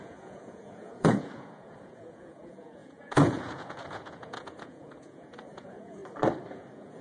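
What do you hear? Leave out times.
Aerial firework shells bursting in a series of sharp bangs.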